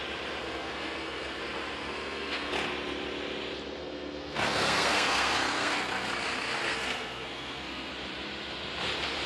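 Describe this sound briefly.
Brush chipper and a compact loader's engine running together.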